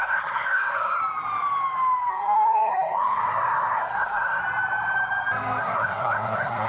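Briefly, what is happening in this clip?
Sirens of several fire engines sounding at once, overlapping wails rising and falling in pitch.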